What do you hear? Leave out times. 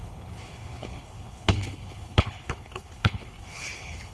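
A basketball bouncing on an asphalt court: a string of sharp thuds at irregular intervals.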